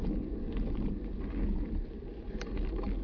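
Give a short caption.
Wind buffeting the microphone during a mountain-bike ride, a dense low rumble.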